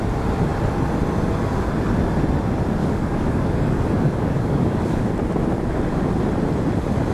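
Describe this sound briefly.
KTM 990 Super Duke's V-twin engine accelerating.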